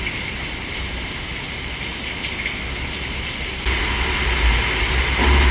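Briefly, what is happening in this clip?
Storm wind blowing through an open parking garage as a tornado passes nearby, heard as a low rumble with hiss on the microphone.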